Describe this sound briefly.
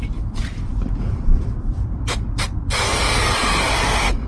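Aerosol can of spray adhesive hissing in bursts.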